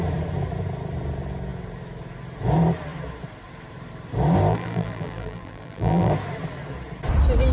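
The 3.0-litre twin-turbo inline-six of a BMW M3 Competition (G80) fires up with a loud flare that settles to a steady idle, then is revved in three short blips of the throttle through the exhaust. Near the end a steady low rumble takes over.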